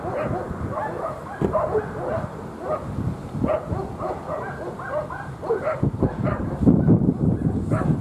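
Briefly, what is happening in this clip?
Px29 narrow-gauge steam locomotive working hard, with a rhythmic beat of exhaust chuffs as it approaches and passes close by, and a hiss of steam as it goes past.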